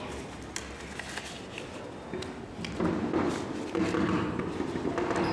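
Disposable gloves being pulled onto the hands: rubbery rustling and handling clicks, with a sharp click about half a second in. Indistinct voices can be heard in the background in the second half.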